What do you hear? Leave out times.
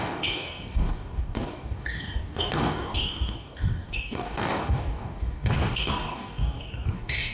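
A long squash rally.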